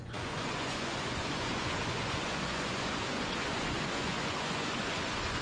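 Rocky mountain stream rushing over boulders, a steady loud hiss of water that cuts in abruptly just after the start.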